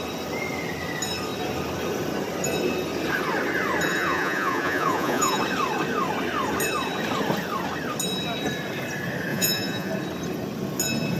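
A small amusement-park ride train runs along its track with a steady rumble and a sharp clack about every second and a half, as the wheels cross rail joints. From about three and a half to seven and a half seconds in, a rapid series of short falling siren-like tones sounds over the rumble.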